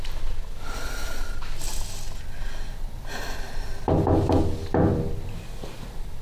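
A woman breathing hard and gasping, then a few short sobbing cries in quick succession about three and a half seconds in.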